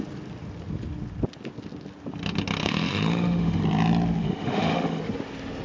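Toyota 86-platform car's flat-four engine with Tomei unequal-length headers, revving up hard from about two seconds in as the car pulls away, then easing off near the end.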